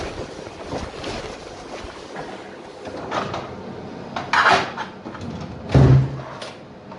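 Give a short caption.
Scattered knocks and rustling.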